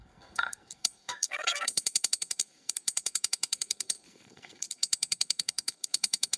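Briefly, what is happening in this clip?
Hammer striking a punch to drive wheel studs out of a brake rotor hub.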